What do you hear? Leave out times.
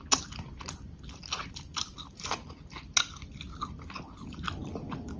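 A person biting and chewing tender braised beef rib meat torn off the bone.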